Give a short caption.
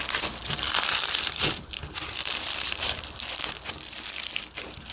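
Foam-bead slime (floam) squeezed and kneaded by hand, its beads crackling and crunching in repeated swells.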